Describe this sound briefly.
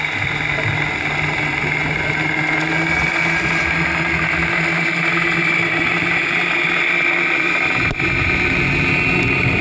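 Muffled underwater sound during a dive ascent.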